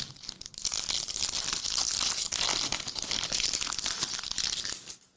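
A foil trading-card pack wrapper crinkling and tearing as it is ripped open and handled. The crackling cuts off suddenly near the end.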